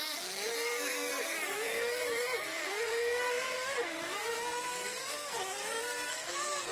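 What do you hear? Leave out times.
Small nitro-fuelled outboard engines of radio-controlled racing boats running at high revs.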